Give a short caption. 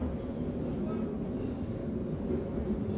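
Moscow metro train running through a tunnel, heard from inside the car: a steady rumble of wheels on rails and traction motors.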